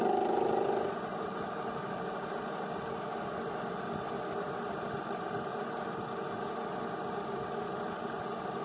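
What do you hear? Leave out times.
Hobby CNC mill's spindle running.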